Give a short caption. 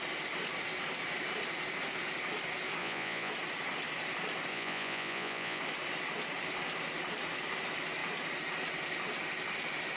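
Heidelberg MOZP two-colour offset printing press running at a constant speed: a dense, steady mechanical clatter with a faint high whine under it.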